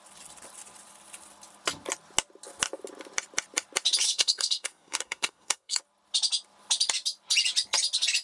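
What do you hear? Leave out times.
Kitchen knife slicing tomatoes and red onion on a wooden cutting board: a long run of sharp taps as the blade meets the board.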